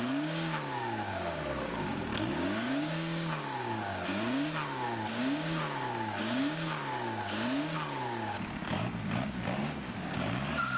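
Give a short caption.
Cummins diesel engine swapped into a VW Beetle running steadily.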